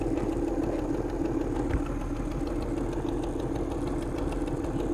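A boat's outboard motor idling with a steady, even hum.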